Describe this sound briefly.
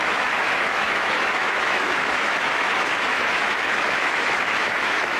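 A large theatre audience applauding, steady clapping from a full house.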